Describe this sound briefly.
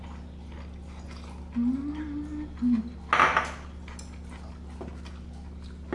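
Eating at the table: chopsticks clicking against a ceramic bowl.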